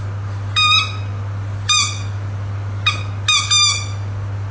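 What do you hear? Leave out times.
A rubber squeaker in a dog toy being squeezed, giving about nine short, high squeaks at irregular intervals, some in quick pairs, each dipping slightly in pitch. A steady low hum runs underneath.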